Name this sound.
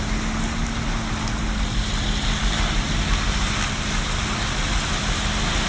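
ocean waves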